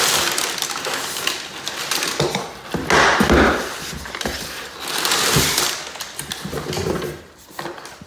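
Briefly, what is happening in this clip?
Cardboard shipping box being opened and unpacked by hand.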